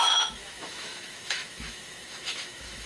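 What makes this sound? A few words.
ladle and wok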